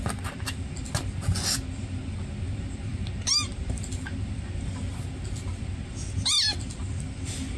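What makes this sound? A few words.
kitten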